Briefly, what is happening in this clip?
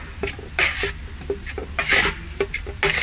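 Metal filling knife scraping and folding two-part filler on a flat mixing board.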